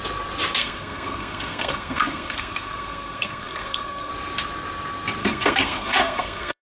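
A plastic zip-top bag holding cooked roast beef lifted out of a pot of hot water: water dripping and splashing back into the pot, with crinkles and taps of the wet plastic bag. Scattered small drips and clicks give way to a cluster of louder splashes and crinkles near the end.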